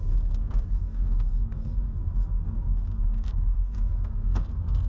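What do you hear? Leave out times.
Cabin noise of a Skoda Scala 1.5 TSI four-cylinder turbo petrol hatchback driving on a wet road: a steady low engine and road rumble, with scattered sharp ticks throughout.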